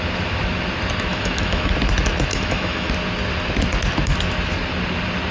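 Typing on a computer keyboard: an uneven run of key clicks starting about a second in, the loudest click near the end, over a steady low background hum.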